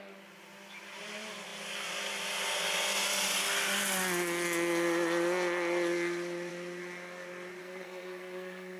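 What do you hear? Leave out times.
Hill-climb race car's engine running at high revs.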